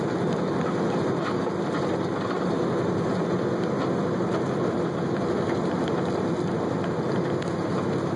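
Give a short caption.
Steady road noise and engine hum heard from inside a moving car's cabin, with no change in pace through the stretch.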